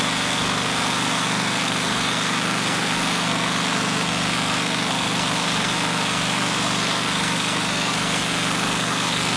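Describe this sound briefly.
Gas engine of a Powerhorse 3000 PSI pressure washer running steadily, with the hiss of the water spray.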